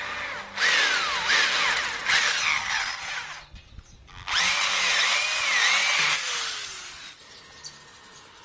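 Handheld electric drill boring through a metal pipe clamped in a vise. It runs in two stretches of about two to three seconds with a short pause between, the cutting giving a high whine that wavers up and down. It dies away about six and a half seconds in.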